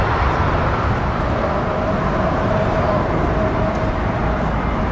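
Jet airliner on final approach, heard as a steady low engine rumble; about one and a half seconds in, a steady engine tone joins it.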